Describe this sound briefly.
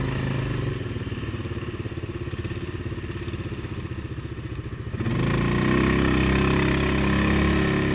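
ATV engine running under varying throttle as the quad rides a rough, rocky dirt trail, its note rising and falling.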